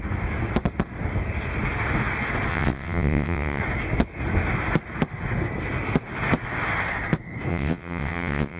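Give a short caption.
Fireworks display.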